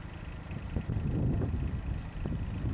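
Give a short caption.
A steady low engine hum.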